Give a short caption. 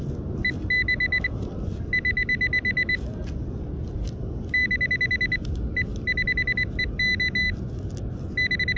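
Nokta AccuPoint pinpointer beeping at one high pitch.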